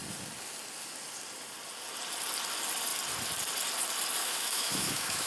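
Olive oil poured from a glass cruet over vegetables in a hot stainless steel pan, with a soft sizzling hiss that grows louder about one and a half seconds in.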